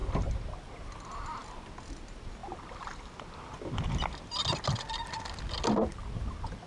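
Knocks and handling sounds in an aluminum fishing boat as a small fish on a jig is swung aboard. There are two sharp knocks, about four and a half and five and a half seconds in, and the second is the loudest.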